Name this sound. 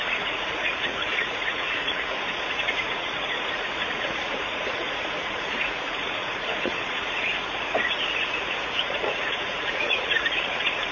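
animal calls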